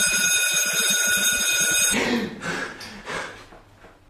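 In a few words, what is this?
alarm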